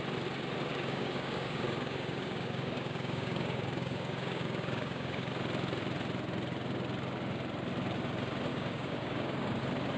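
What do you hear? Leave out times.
Engine-driven power corn sheller running steadily, a constant machine drone with a low hum and no change in pace.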